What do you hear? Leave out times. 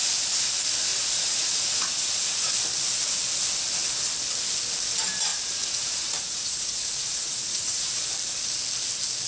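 Food frying on a hot teppanyaki iron griddle: a steady high sizzle.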